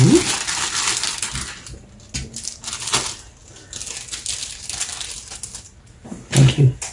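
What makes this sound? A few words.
plastic bag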